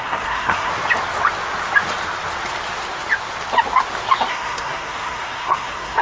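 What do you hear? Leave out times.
A flock of brown hens clucking quietly while they peck at scattered grain, with many short, sharp ticks and blips scattered throughout.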